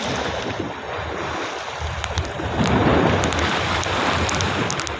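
Sea waves washing and breaking against a rocky shore, with wind buffeting the microphone; the surf grows louder about halfway through.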